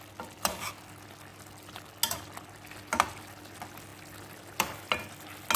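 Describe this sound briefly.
A metal spoon scraping and knocking irregularly against a pan, stirring chicken adobo pieces in a sauce that sizzles as it simmers down to thicken. A faint steady low hum runs underneath.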